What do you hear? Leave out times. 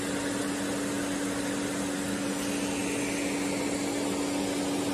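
Steady hum of a powered-up CNC lathe's electrical cabinet and cooling fans: a few steady low tones under an even fan-like rush.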